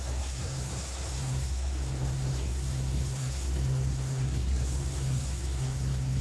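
Vibratory bowl feeder running: a steady electromagnetic hum with a dense, even rattling hiss of the small test-device parts shaking around the bowl.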